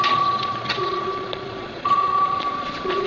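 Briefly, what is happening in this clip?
Level crossing warning bell sounding while the crossing is closed.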